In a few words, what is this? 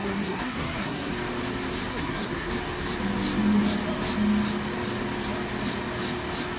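pencil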